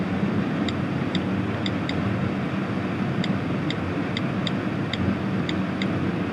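iPad on-screen keyboard key clicks: about eleven short ticks at an uneven pace as the digits and dots of an IP address are typed, over a faint steady hiss.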